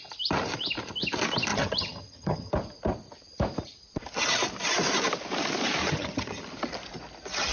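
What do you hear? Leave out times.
Irregular knocks, taps and rustling.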